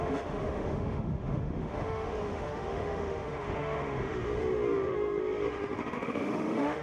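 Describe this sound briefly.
Dirt bike engine revving hard under a rider and shifting up through the gears, its pitch climbing and dropping over and over.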